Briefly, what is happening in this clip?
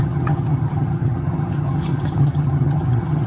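Squid frying in hot oil, with scattered crackles and pops over a steady low mechanical hum.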